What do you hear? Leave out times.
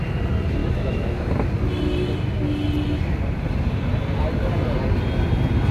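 Roadside street noise.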